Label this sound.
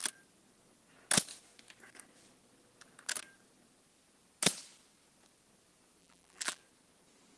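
air rifle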